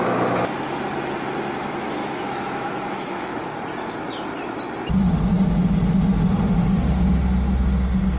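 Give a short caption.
Mercedes-Benz G-Class running at crawling speed.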